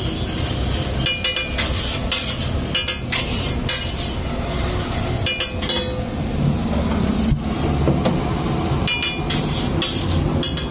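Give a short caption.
Onion and grated tomato sizzling in oil on a large flat iron griddle, with several runs of quick clinks as a long metal spatula blade chops and scrapes against the griddle.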